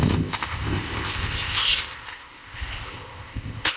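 Rustling and brushing noise as a hunter moves in the grass, then a single sharp shotgun shot near the end. It is the first shot of a double fired at a flock of teal coming into the decoys.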